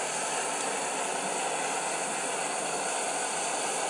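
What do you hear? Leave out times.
Steady hiss of a JetBoil canister gas stove burning at full flame under a frying pan of hot butter.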